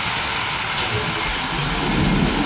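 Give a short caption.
Diesel bus engines running in a terminal.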